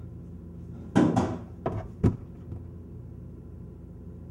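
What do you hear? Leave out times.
Refrigerator door being pulled open and pushed shut, with several clunks and knocks.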